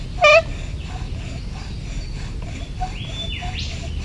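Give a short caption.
Bow drill squeaking as the spindle spins under the bow's strokes.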